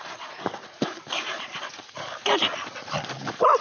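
Border collie barking once, short and loud, near the end, with a few brief rustling noises before it.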